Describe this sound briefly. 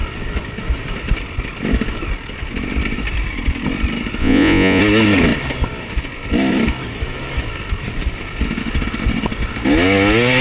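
KTM 300 EXC's single-cylinder two-stroke engine under way on a dirt track.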